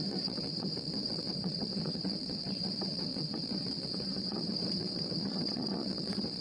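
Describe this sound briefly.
Gravity luge cart rolling along its track: a continuous dense rattle and rumble from the wheels, with a steady high-pitched whine over it.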